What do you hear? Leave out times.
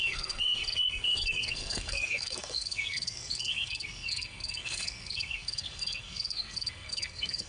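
Outdoor nature sounds: birds chirping.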